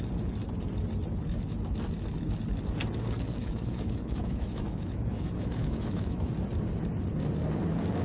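Subaru WRX STI's turbocharged 2.0-litre flat-four engine and road noise heard from inside the cabin while driving: a loud, steady drone that swells slightly about seven and a half seconds in.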